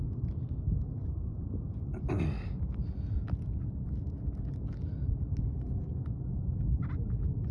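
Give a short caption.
Metal flashing of a rubber pipe boot being pressed and bent down onto asphalt shingles by hand: light scrapes and small clicks over a low steady rumble.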